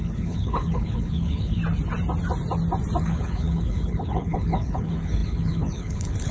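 Chickens clucking: a run of short clucks, thickest through the middle, over a steady low hum.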